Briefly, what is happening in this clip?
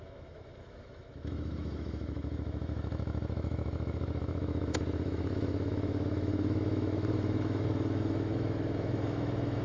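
Motorcycle engine running steadily while riding, heard from the bike.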